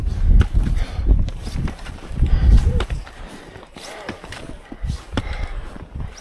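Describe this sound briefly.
Skis on climbing skins sliding and stepping uphill on snow, stride after stride, with a low rumble of wind on the microphone.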